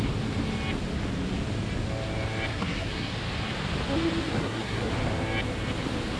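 Waves breaking and washing over a rocky shoreline, with wind buffeting the microphone in a steady low rumble.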